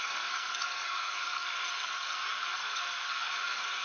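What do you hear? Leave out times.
Steady airy hiss.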